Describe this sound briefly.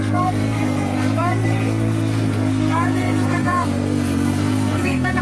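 Small motorcycle-type engine running under load while the vehicle is driven, its pitch dropping and rising again several times as it slows and picks up speed.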